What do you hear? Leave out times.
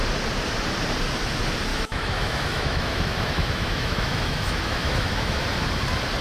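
Tall waterfall plunging onto boulders: a steady, loud rush of falling water, with scattered low thumps underneath.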